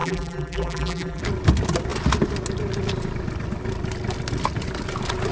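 Small fishing boat's engine running steadily at idle, a constant hum under low rumble, with scattered light clicks and a couple of knocks about one and a half seconds in.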